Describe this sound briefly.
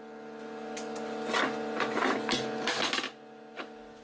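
Angle grinder with a 3M Cubitron abrasive disc running free without load.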